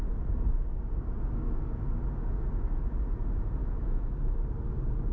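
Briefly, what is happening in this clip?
Steady low rumble of a car driving: tyre, road and engine noise.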